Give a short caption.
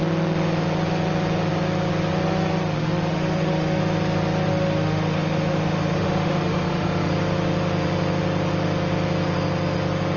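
DJI Phantom 1 quadcopter's motors and propellers humming steadily, picked up by the camera mounted on it. The pitch of the hum shifts slightly a few times as the drone manoeuvres.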